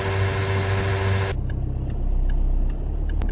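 A steady mechanical hum with a held whining tone cuts off about a second in. It gives way to the deep low rumble of a car moving in slow traffic, heard from inside the car, with faint scattered ticks.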